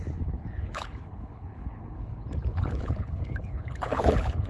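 A hooked trout splashing at the surface, with a smaller splash about three seconds in and the loudest near the end, over a low rumble of wind on a phone's microphone.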